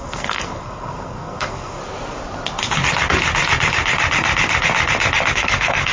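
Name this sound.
cat toy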